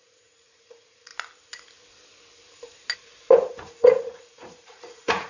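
A metal spoon clicks against a small ceramic bowl as ginger-garlic paste is scooped into a nonstick pot of frying onions. A plastic slotted spatula then stirs it in, knocking against the pot three times over the second half.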